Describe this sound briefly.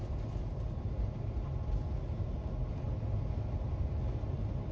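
Semi truck cruising at highway speed, heard from inside the cab: a steady low engine drone under road and wind noise.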